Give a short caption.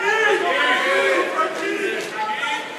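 Indistinct chatter of an audience talking among themselves in a large hall, several voices overlapping.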